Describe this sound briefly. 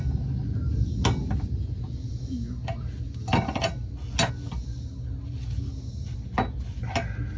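Open-end wrench clicking against the hose fittings of a transmission oil cooler as the fittings are tightened: a dozen or so sharp, irregular metal clinks over a steady low hum.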